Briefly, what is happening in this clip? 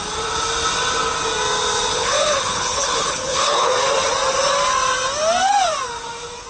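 Small quadcopter's 2400kv brushless motors and propellers whining in flight, the pitch rising and falling with throttle.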